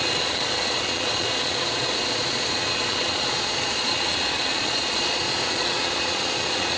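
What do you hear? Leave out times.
Surface grinder running with its wheel grinding a metal ring on a rotating magnetic chuck: a steady whine over an even hiss.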